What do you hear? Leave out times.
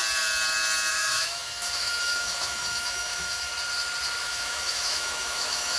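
Handheld power saw cutting the overhanging edge of a new plywood sidewall panel.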